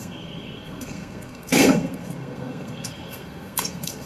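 A single short, loud scrape or swish a little under two seconds in, over low room noise with a few faint clicks.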